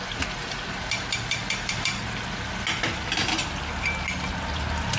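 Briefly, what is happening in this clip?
Coconut-milk curds sizzling in their own oil in a metal wok, at the late stage of cooking coconut milk down into coconut oil, with the curds browned.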